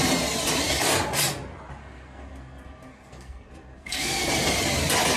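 A power tool run in two bursts of about one and a half to two seconds each, each stopping abruptly, with a low hum in between.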